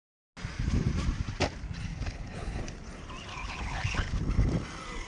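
Dead silence for about a second, then a 1/5-scale ARRMA Kraton electric RC truck comes down from a jump with one sharp knock about a second in. A low, uneven rumble of the truck on dirt follows.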